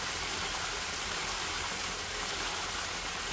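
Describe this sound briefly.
Small waterfall: a stream of water pouring over a rock ledge, heard close as a steady rushing splash.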